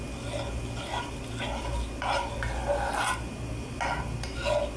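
A spoon stirring a warm liquid mixture in a small nonstick saucepan, scraping and clinking against the pan in a string of short strokes, with one longer scrape about halfway through.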